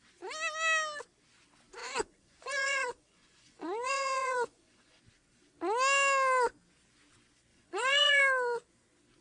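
Domestic cat meowing repeatedly: seven drawn-out meows, each under a second long and rising then falling in pitch, with short pauses between them. The third is a brief, clipped one.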